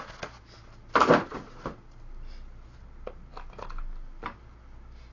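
Clear hard-plastic card case being handled: a few sharp plastic clicks and knocks, the loudest at the start and about a second in, with smaller taps later.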